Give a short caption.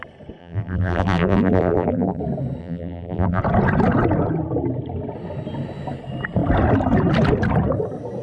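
Scuba diver breathing through a regulator underwater.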